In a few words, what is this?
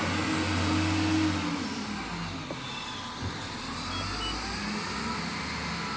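wheel loader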